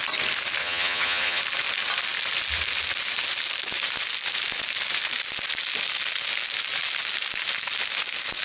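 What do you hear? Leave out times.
Flat rice noodles, bean sprouts and shrimp sizzling in a hot wok as they are stir-fried, with frequent scrapes and clicks of the spatula against the pan.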